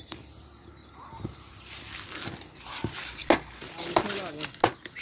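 Dry rice plants rustling, then a run of sharp, loud snaps of rice stalks close by, about one every two-thirds of a second in the second half.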